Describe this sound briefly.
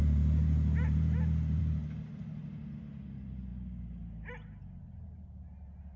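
A lifted Jeep Wrangler TJ's engine runs as it drives past.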